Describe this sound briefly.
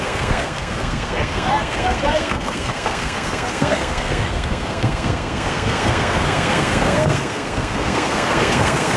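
Whitewater rapids rushing and splashing around the hull of a canoe running through them, with wind buffeting the microphone.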